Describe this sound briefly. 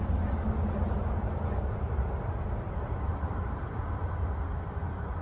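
Wind buffeting the microphone: a steady low rumble that swells and eases slightly.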